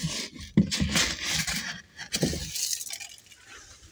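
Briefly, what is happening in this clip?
Rustling and knocks of a phone being handled against clothing.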